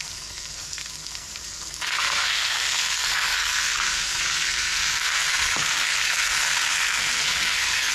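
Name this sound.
frying food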